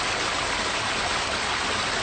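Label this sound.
stream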